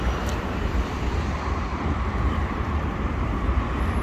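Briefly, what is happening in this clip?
Steady outdoor street background: a low rumble with an even hiss over it, typical of traffic noise.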